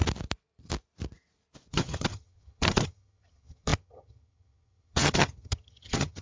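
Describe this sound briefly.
Irregular scraping and rustling in short bursts and clicks from plastic rope being handled and knotted as it is tied around a hanging coconut-shell hive.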